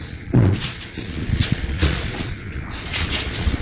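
A sneaker set down on a table: one knock about half a second in, followed by faint scattered clicks and handling noise.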